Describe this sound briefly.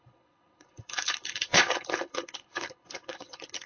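Trading-card pack wrapper being torn open and crinkled by hand.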